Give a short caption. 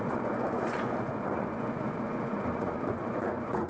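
Automated side-loader garbage truck running, its engine humming steadily under scattered metallic clanks and knocks from the body and lifting arm.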